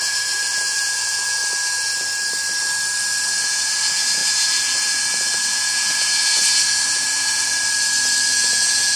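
A cotton candy machine's electric motor drives the spinner shaft through a V-belt and pulleys, running steadily with a high whine over a hiss. The sound is still a little noisy because the new bearings and motor are not yet run in.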